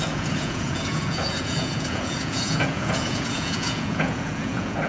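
Hydraulic excavator's diesel engine running steadily as it works a pile of demolition rubble, with several clanks and crashes of broken concrete and debris, the loudest near the end.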